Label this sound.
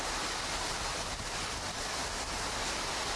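wind and waves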